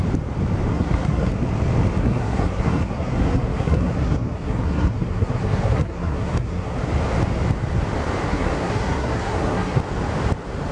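Wind buffeting the microphone of a scooter riding steadily at road speed, with the low rumble of the ride underneath.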